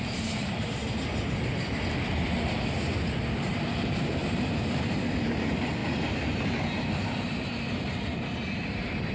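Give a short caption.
Freight train cars rolling past close by: a loud, steady rumble of steel wheels on the rails.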